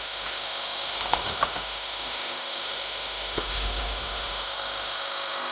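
Ultrasonic glasses and jewellery cleaner running its cleaning cycle: a faint steady buzz, with a few light clicks.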